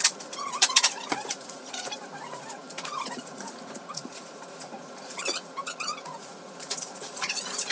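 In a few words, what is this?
plastic bag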